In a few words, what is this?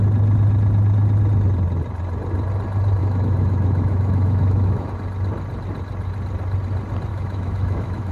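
truck engine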